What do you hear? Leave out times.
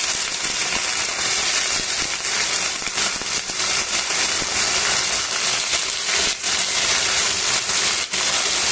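Raw chicken breast slices sizzling and crackling in hot oil in a stainless steel pan, starting suddenly as the first slice touches the pan and carrying on as a dense, steady crackle.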